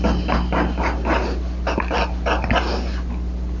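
Soft 6B graphite pencil shading on paper: faint, short, irregular scratching strokes that die away near the end.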